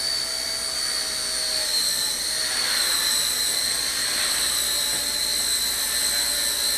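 Blade Nano CP S micro collective-pitch RC helicopter spooling up: a high electric whine rises quickly at the start as the rotor comes up to speed, then holds steady.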